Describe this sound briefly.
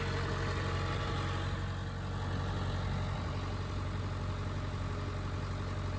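1991 John Deere 550G bulldozer's diesel engine idling steadily.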